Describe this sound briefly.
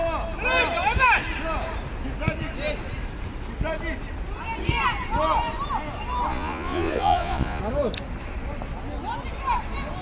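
Football players' short shouts and calls scattered across an open pitch during play, with no continuous talk.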